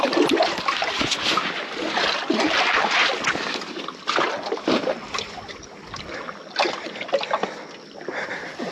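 Water splashing and sloshing close by, with irregular sharp knocks and clicks.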